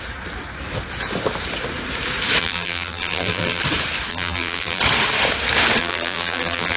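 Cassava leaves and stems rustling and crackling as the plants are handled and pushed aside. The rustling is louder through the middle of the stretch.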